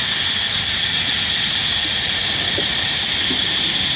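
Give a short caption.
Steady high-pitched drone of tropical insects, an unbroken hiss-like chorus that holds at one level.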